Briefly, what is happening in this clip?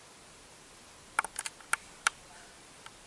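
Light handling sounds of small paper cards and stickers.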